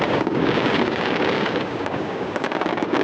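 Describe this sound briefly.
Professional aerial fireworks display: many shells bursting in rapid succession with dense crackling, a continuous loud volley with no pause.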